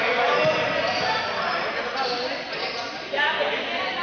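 Many players' voices calling and chattering at once in a large sports hall, with balls bouncing on the court floor.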